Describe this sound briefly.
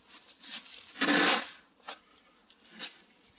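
Snow shovel scraping across pavement and pushing heavy, slushy snow.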